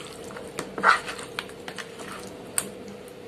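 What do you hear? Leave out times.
Hand mixing raw prawns in a spice marinade with lime juice in a plastic tub: irregular wet squelches and soft clicks as the prawns are turned and rubbed in the paste.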